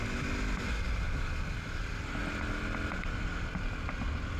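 Dirt bike engine running at modest revs along a rough trail, its pitch shifting a little partway through, with wind rumble on the microphone and a few sharp knocks and rattles from the bike over bumps.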